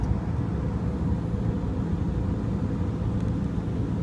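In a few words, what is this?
turboprop engine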